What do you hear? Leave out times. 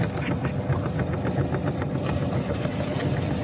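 Meat grinder running steadily with a motor-like hum, crushing chips, whose crunching makes a dense crackle of small ticks over the hum as the crumbs are pushed out through the cutting plate.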